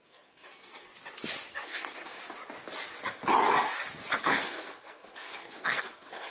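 A puppy making short sounds in play, three times. The loudest comes about three seconds in, and two shorter ones follow about a second and two and a half seconds later.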